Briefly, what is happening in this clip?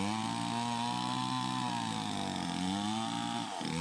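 Stihl MS 381 two-stroke chainsaw at full throttle, ripping lengthwise along a large log. The engine pitch sags and recovers again and again as the chain loads up in the cut.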